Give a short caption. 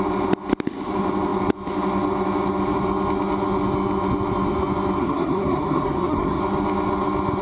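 Drone's propellers and motors whining steadily.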